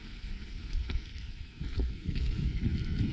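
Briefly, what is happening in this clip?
Mountain bike rolling down a dirt singletrack: tyre and trail rumble with wind buffeting the microphone, broken by frequent sharp knocks from the camera gimbal.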